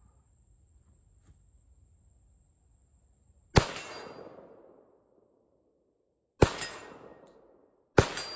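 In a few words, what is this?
rifle gunshot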